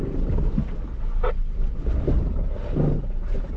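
Ford Bronco driving over a rough, muddy dirt trail, heard from inside the cabin: a steady low engine and road rumble, with a few short knocks and rattles from the body and suspension.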